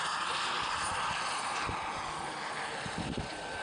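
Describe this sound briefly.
Radio-controlled scale model helicopter in flight, its drive and rotor giving a steady high whine whose tones drift slowly in pitch as it passes and climbs away.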